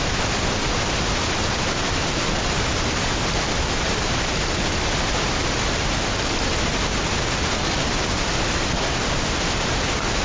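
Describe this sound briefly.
Steady hiss of the recording's background noise, with no other sound standing out.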